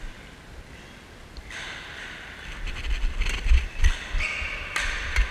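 Rustling and knocking from a body-worn action camera as its wearer moves about a badminton court. Several sharp clicks and low thumps come in the second half, the loudest about two thirds of the way through.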